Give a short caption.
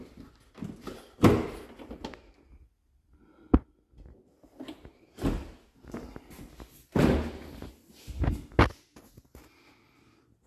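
A run of thunks and clunks from kitchen appliance doors being handled.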